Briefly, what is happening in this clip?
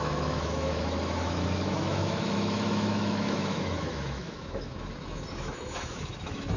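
Side-loading garbage truck working a kerbside bin collection: the engine revs up and falls back several times as it drives the hydraulic arm that lifts and tips the wheelie bins. Sharp knocks from the bins and arm and short air-brake hisses come in between.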